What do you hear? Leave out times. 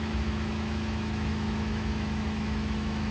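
1977 Dodge B200 van's 318 small-block V8 running continuously, freshly retimed with advanced ignition timing. It is heard up close through the open engine cover inside the cab.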